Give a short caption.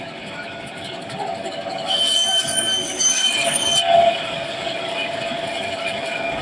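Electric band saw running with a steady whine. Several short, harsh rasps come from the blade cutting through raw fish and bone.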